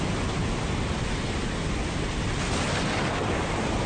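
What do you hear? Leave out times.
Thunderstorm ambience: a steady rush of rain and wind.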